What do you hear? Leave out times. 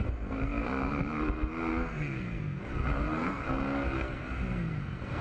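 Dirt bike engine revving hard and dropping back again and again as it is ridden through the gears around a motocross track, heard from a helmet-mounted camera, with scattered knocks and rattles from the bike over the bumps.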